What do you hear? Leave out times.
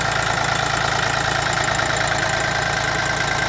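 Diesel engine of a 20 hp Iseki 205 compact tractor idling steadily.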